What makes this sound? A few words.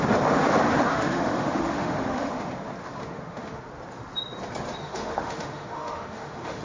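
SUV engine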